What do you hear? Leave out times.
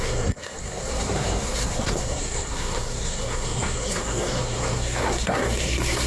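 Clicks and knocks of hands working the plastic tap of a water jerrycan.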